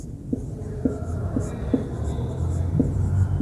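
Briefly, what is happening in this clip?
Marker pen writing on a whiteboard.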